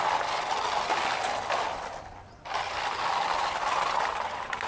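Small electric motors and plastic gearboxes of toy remote-control cars whirring, with a few light clicks. The whirring cuts out for about half a second a little past two seconds in, then starts again.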